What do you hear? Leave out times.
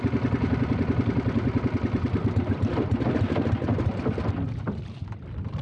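Small engine of a motorized outrigger fishing boat running steadily with a fast, even putter.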